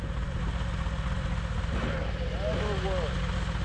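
Motorcycle engines idling at a standstill: the camera bike's Harley-Davidson Fat Boy V-twin with a Screamin' Eagle Stage IV 117 kit runs steadily at low pitch, with the BMW S 1000 idling alongside.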